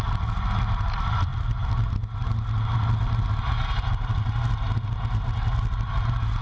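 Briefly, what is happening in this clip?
Steady wind rush on the microphone of a bike-mounted camera on a moving road bike, with road hum and small rattles from road vibration.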